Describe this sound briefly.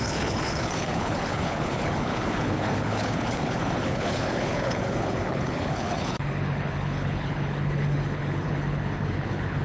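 Town road traffic: a steady rush of passing vehicles.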